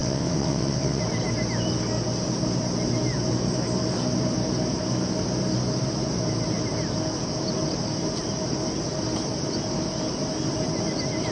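Steady, high-pitched chorus of insects such as cicadas or crickets, unbroken throughout, with a few faint short chirps over it.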